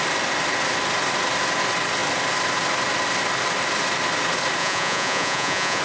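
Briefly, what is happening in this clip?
A steady, even hiss with a constant high-pitched whine that does not change through the picture cuts: recording noise, not a sound from the scene.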